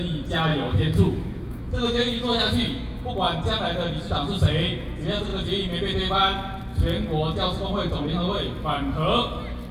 Taipei, Taiwan - Anti-Nuclear Power
Different social movement groups speech, Anti-Nuclear Power, Zoom H4n+ Soundman OKM II